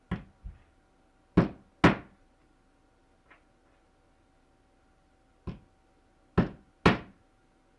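Hammer driving nails through a beaver hide into a wooden board: about eight sharp blows in three groups, each group starting with a lighter tap and ending with harder strikes. The loudest blow comes about two seconds in.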